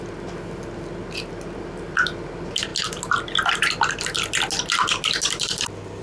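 An egg cracked open about two seconds in. Then wooden chopsticks beat the egg in a small glass bowl, with quick clicking taps against the glass for about three seconds that stop suddenly.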